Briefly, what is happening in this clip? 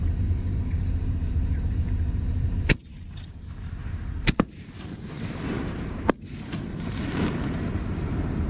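Fireworks shells bursting.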